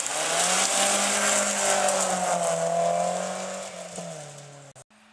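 Rally car's engine held at high revs as the car passes on a gravel road, over a loud hiss of tyres and thrown gravel. The sound swells, fades as the car moves off, and cuts off suddenly about five seconds in.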